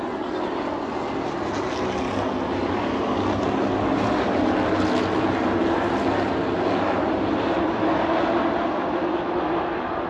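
Pack of short-track race trucks running at racing speed. The engines grow louder as the field passes and ease off again near the end.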